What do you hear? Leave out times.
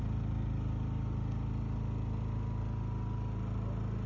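10 kVA three-phase petrol generator set running steadily inside its sound-proof enclosure, just after its electric self-start with the choke pulled.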